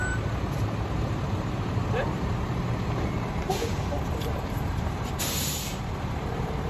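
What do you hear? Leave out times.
City street traffic, a continuous low rumble. Short hisses of a heavy vehicle's air brake cut through it.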